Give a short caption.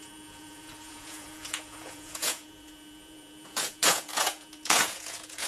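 A clear plastic sheet crackling as it is peeled back off the top of a stingless-bee hive, after a few short scraping strokes of a blade along the hive lid's edge. A steady hum with a high whine runs underneath.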